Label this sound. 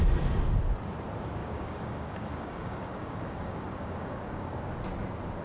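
forklift hydraulic pump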